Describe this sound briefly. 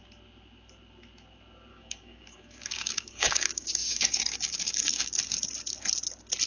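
Thin plastic toy packaging crinkling as it is handled and opened by hand.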